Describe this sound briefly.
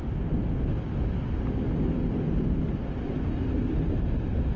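Wind buffeting the microphone over the steady rush of water pouring through a dam spillway.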